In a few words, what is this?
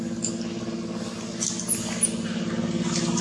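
leaf rustling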